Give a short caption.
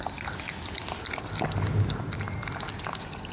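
A kitten and an adult cat chewing wet chunks-in-gravy cat food from a plastic tub.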